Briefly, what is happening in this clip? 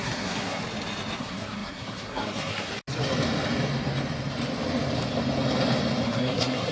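Steady vehicle noise on a highway: a running engine and traffic.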